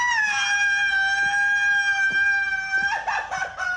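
A man's long, high-pitched scream, held nearly level for about three seconds, then breaking up and dropping in pitch at the end.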